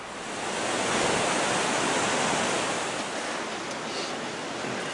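Rushing water of a partly frozen waterfall, running steadily under and through the ice. It swells louder about a second in, then eases slightly after about three seconds.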